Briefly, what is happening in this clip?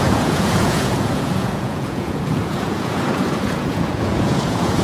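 Ocean surf.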